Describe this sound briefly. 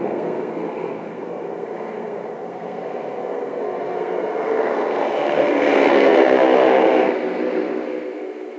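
Engines of small racing motorcycles at high revs as a pack of bikes passes.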